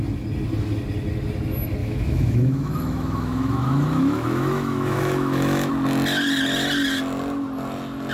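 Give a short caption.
Dodge Charger's engine revving up hard as it pulls away.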